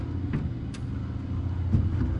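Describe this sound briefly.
A motor running with a steady low hum.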